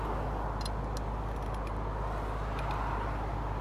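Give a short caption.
Bucket truck's engine running steadily at idle below the raised bucket, a low even hum.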